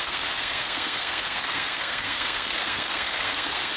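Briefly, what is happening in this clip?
Steady rain falling: an even hiss.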